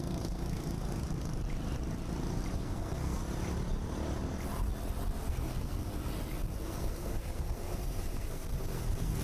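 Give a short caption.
Wind rumbling over the microphone of a camera on a moving bicycle, mixed with road traffic.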